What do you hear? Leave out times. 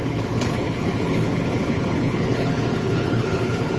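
Furnace melting copper and tin for bronze, running with a steady rushing noise and a steady whine from its burner and blower.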